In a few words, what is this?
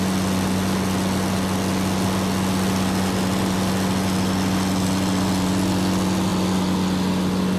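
harvester engine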